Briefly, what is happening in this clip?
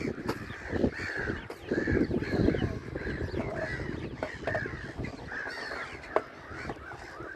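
A flock of gulls calling: many short, harsh calls repeating and overlapping.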